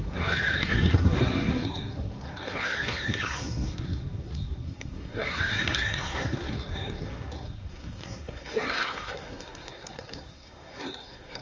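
Spinning fishing reel cranked in short bursts, about four times, while a hooked catfish is fought in from the bank. A faint steady high whine runs underneath.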